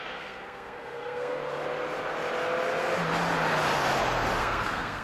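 Ford Focus race car accelerating out of a hairpin, engine revs climbing, then passing close by, loudest about three and a half seconds in, with the engine note falling as it goes away.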